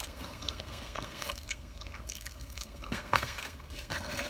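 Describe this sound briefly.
Close-up chewing and biting of a burger.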